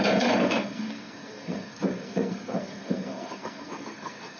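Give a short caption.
A few sharp clattering knocks.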